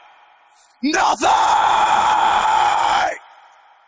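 Isolated heavy-metal lead vocal with no band behind it: a male singer's screamed yell starts suddenly about a second in, is held for about two seconds, and cuts off, leaving a studio reverb tail fading away.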